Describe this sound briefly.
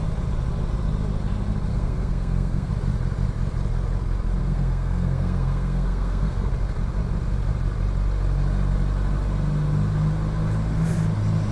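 Motorcycle engine running steadily at low road speed, heard from the rider's own bike, with small shifts in pitch as the throttle changes.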